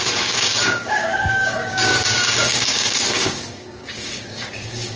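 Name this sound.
arc welder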